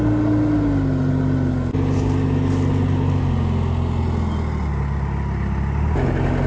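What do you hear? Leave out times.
Diesel engine of a JLG G5-18A compact telehandler running and revving up and down as its grapple bucket works the dirt. The engine note climbs and sags as the hydraulics take load.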